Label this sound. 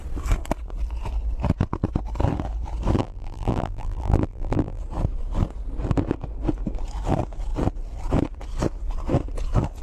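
ice eating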